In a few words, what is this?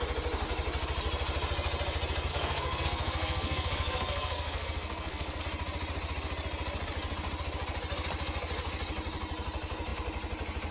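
motorcycle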